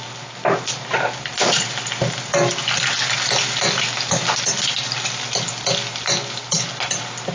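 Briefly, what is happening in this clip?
Tempering spices (chana dal, urad dal, mustard seeds, cumin seeds and green chillies) frying in hot oil in a steel pan: a steady sizzle with frequent sharp pops and crackles as the seeds splutter.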